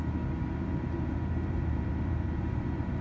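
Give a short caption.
Steady cabin noise of a Boeing 737-800 in flight, heard from a window seat over the wing: a deep, even rumble with thin steady tones from its CFM56-7B turbofan engines.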